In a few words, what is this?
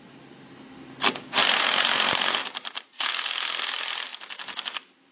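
impact driver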